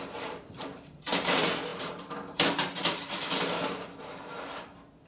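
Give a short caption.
Hard metal brake pipe being bent by hand around a tube bender die clamped to a workbench: several spells of rubbing and scraping as the tube is drawn off its coil and slides over the bench, with light clicks and taps between them.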